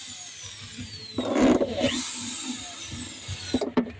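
Power drill driving screws into a plywood speaker cabinet: two runs of high motor whine, each sliding down in pitch as the screw bites in and loads the motor.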